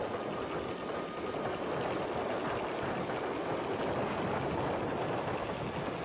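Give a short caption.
Steady rushing and rumbling of riding along an asphalt road: tyres rolling and air rushing past the microphone, with a faint steady whine above it.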